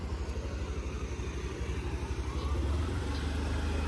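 Honda scooter's small engine idling close by, a steady fast low pulse that gets a little louder about two and a half seconds in.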